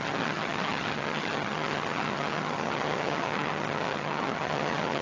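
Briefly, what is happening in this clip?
Loud, steady wind rush buffeting the onboard camera microphone of an FPV model aircraft in flight.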